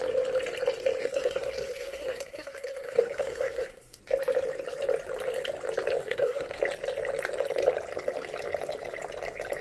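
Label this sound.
pouring water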